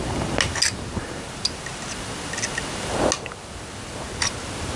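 Hemostats clamping and twisting LED leads on a wooden control panel: a few sharp metallic clicks, the loudest two close together just under a second in and more spaced out after, over light handling rustle.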